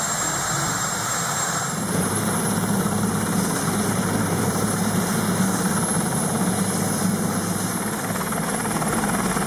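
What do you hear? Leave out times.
Sikorsky S-61N helicopter starting up on the ground.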